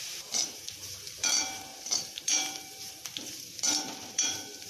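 Metal spatula stirring and scraping grated coconut mix around a frying pan over a faint sizzle. There are about six separate scrapes, each with a short metallic ring from the pan.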